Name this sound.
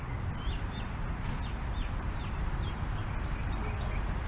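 bird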